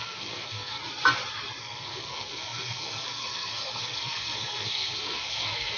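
Milkfish steaks cooking in a pan of reducing sauce: a steady, low sizzle. One brief clink about a second in.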